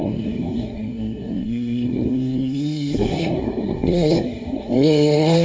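A dirt bike's engine accelerating hard through the gears. The pitch climbs, drops back at each upshift, then holds at high revs and gets much louder about four and a half seconds in as the bike planes across the water with spray flying.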